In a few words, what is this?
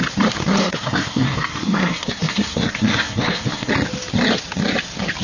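dog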